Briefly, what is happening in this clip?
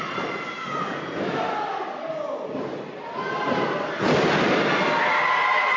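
Wrestlers' bodies landing on the wrestling ring mat with heavy thuds, echoing in a large hall.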